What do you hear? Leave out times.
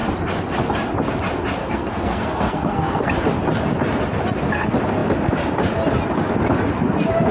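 Isle of Man Railway 3 ft narrow-gauge steam train running along the line: the carriages rumble steadily, and the wheels clatter over the rail joints.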